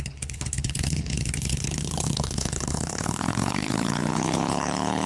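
Motorcycle engine running at a steady idle, then from about a second in revving up in one long, steady climb in pitch.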